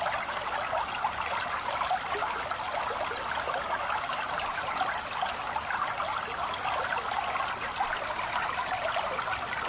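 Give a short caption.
Small stream trickling and babbling steadily, a dense, even patter of water.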